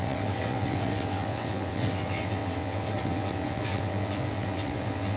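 Steady drone of a foundry cupola furnace's air blower running, holding several low tones at an even level, with a few faint clicks over it.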